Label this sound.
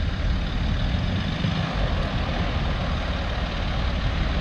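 car engine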